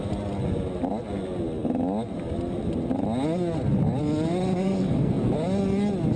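Motocross bike engine revving hard as it is ridden, its pitch climbing and dropping back several times with throttle and gear changes, then held higher and steadier near the end.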